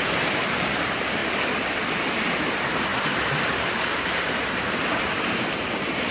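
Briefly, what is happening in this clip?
Flooded creek running high, with fast muddy water rushing and churning in a steady, unbroken noise.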